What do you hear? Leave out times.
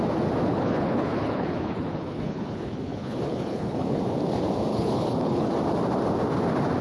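Ocean surf breaking on a sandy beach.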